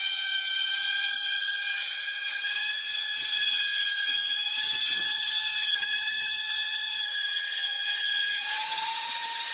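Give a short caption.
Electric plunge router running with a high, steady motor whine, its pitch dipping slightly as the bit cuts into the wooden tabletop.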